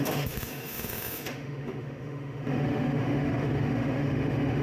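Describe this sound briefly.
MIG welder laying short welds on a sheet-metal fender patch panel.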